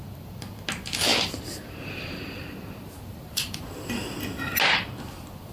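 Handling sounds at a plate of crispy fried glass noodles. A soft rustle comes about a second in, then a small click, then a louder, brief rustle about four and a half seconds in as a fork goes into the noodles.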